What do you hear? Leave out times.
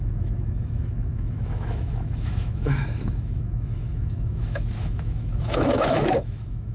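Steady low hum of an idling engine.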